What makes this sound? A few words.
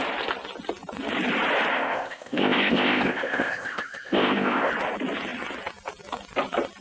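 gunshot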